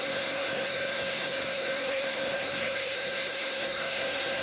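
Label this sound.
paint sprayer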